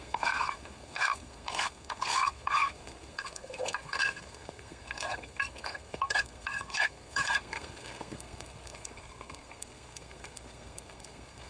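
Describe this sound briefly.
A plastic spoon scraping and knocking against metal camping pots.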